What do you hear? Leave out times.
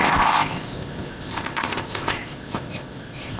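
Dry red dirt balls squeezed and crumbled by hand: irregular gritty crunches and crackles as they break, with powdery dirt trickling down.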